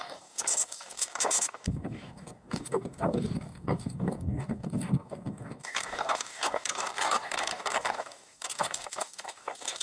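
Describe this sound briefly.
Scaffolding work: steel scaffold tubes, fittings and timber boards clinking, clanking and knocking as a small step-up is fitted over a porch roof.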